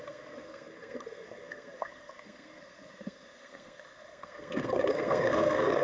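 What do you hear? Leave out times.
A scuba regulator heard underwater.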